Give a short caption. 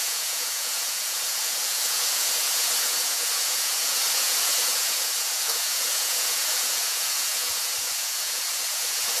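A steady, even hiss, strongest in the upper register, starting and stopping abruptly.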